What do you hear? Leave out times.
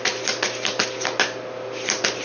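A deck of tarot cards shuffled by hand: quick runs of sharp card clicks and slaps.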